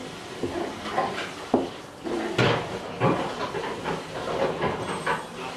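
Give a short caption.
Irregular clicks, knocks and light clatter as a toy poodle puppy moves about a wire playpen with a toy, over a steady background hiss.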